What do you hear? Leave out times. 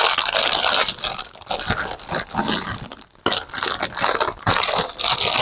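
Cardboard and plastic packaging being opened and torn by hand, in irregular short bursts of crinkling and tearing with brief pauses.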